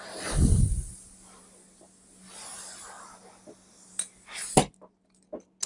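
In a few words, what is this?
air blow gun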